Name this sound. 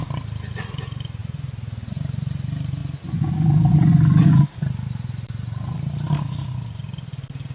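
leopard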